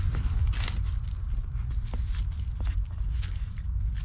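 Footsteps crunching through dry leaf litter and twigs on a woodland floor, a quick irregular crackle, over a steady low rumble.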